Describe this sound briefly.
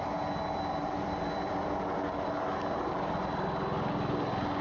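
Navy H-60 Seahawk helicopter flying by close and low: a steady, loud rotor and turbine engine noise with a thin whine.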